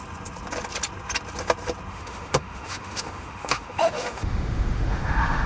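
Small clicks, rattles and jangles of gear and items being handled and packed into a bag. About four seconds in, a louder steady low rumble of outdoor noise takes over.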